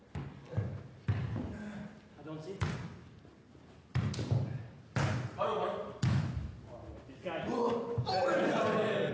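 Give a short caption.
A football being kicked, headed and bouncing on a hard indoor floor in a football tennis rally.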